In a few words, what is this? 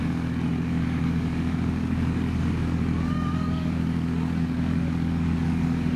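locomotive engine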